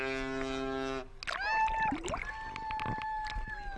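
A large ship's horn sounds one steady, low blast for about the first second. Then two long, high-pitched cries follow, a short one and a longer one, over sloshing water noise.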